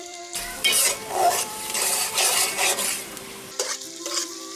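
Sliced onions frying in oil in a metal karahi, sizzling, while a metal spatula stirs and scrapes against the pan with several sharp clanks, the loudest about half a second in. The stirring starts under half a second in.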